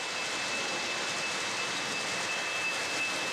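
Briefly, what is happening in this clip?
O-gauge model trains rolling on three-rail steel track: a steady rushing of wheels on rail with a thin, steady high whine.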